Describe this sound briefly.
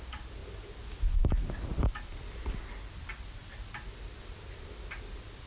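1950s longcase (grandfather) clock ticking steadily, its pendulum movement giving faint, evenly spaced ticks.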